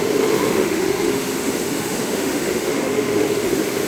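Steady rushing air noise with a low hum, from a running fan or blower motor.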